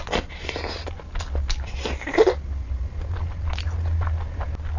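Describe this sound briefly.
Close-miked eating of biryani: chewing and biting, with many small sharp clicks, over a steady low hum.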